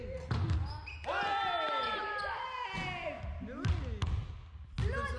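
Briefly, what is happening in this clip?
Basketballs bouncing on a sports-hall floor in sharp, repeated strikes, under many children's overlapping excited shouts and calls, all echoing in a large gym.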